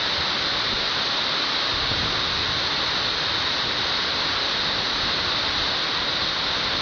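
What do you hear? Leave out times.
Heavy tropical rain pouring down in a steady, dense hiss.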